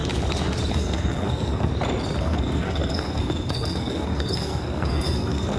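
Quick, busy footsteps of several players running an agility-ladder footwork drill in sneakers on a wooden gym floor, many small taps and knocks. Basketballs bounce in the hall behind them.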